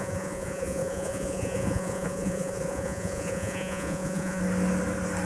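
A steady mechanical hum with a few held tones over a low rumble, growing slightly louder after about four seconds.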